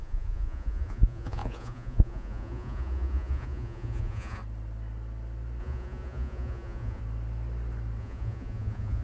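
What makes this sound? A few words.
vehicle engine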